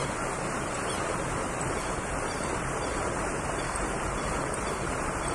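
Steady hiss of water splashing from a pond fountain aerator.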